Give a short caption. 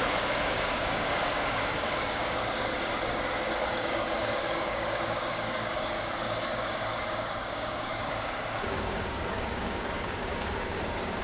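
Bizon Z056 combine harvester running under load, its six-cylinder diesel engine and threshing machinery making a steady mechanical noise while it cuts grain.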